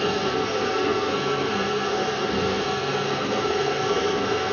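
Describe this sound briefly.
Zortrax M200 3D printer running a print: a steady whir of its fans and motors with a few held tones.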